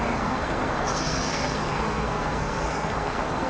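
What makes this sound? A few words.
outdoor ambience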